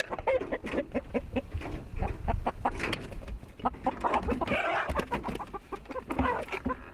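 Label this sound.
chicken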